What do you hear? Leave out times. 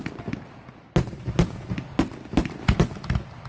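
Aerial fireworks bursting in a dense barrage.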